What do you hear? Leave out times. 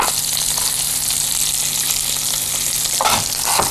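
Chef's knife chopping vegetables on a wooden cutting board.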